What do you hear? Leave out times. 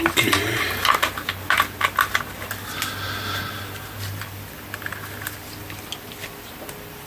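Small all-metal gears and the gear housing of a cordless drill's gearbox clicking and rattling as they are handled and fitted together.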